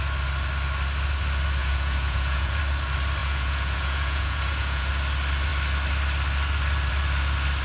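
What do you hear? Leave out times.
Diesel tractor engine running steadily as it pulls a seed planter across the field.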